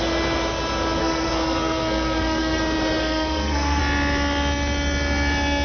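Table-mounted router running at a steady high whine while cutting a decorative profile on base molding stock; its pitch sags slightly about three and a half seconds in.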